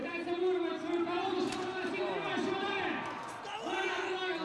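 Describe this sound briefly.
A man speaking steadily, like running commentary.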